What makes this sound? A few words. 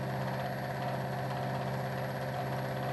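milling machine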